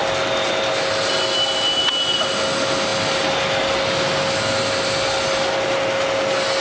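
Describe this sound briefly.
Pistachio slicing machine running and cutting nuts.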